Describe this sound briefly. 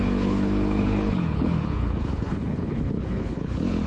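Dirt bike engine running hard at road speed. Its pitch dips and climbs back several times, as at gear changes or throttle lifts, with long stretches held steady in between.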